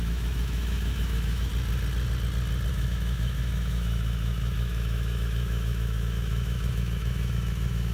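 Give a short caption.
BMW S1000RR superbike's inline-four engine idling steadily through a full titanium race exhaust.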